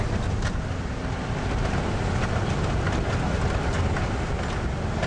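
Loud, steady cabin noise of a vehicle driving on a rough dirt road: engine and road rumble with a few scattered rattles and knocks.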